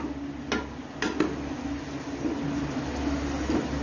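Chunks of meat sizzling as they fry and brown in oil in a metal pot, while a metal ladle stirs them and clinks and scrapes against the pot a few times, mostly in the first second and a half and again at the end.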